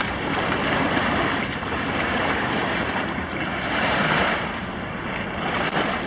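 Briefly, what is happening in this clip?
Water rushing and splashing around a boat trailer's wheels and frame as it is hauled up a boat ramp out of the lake, mixed with wind buffeting the microphone.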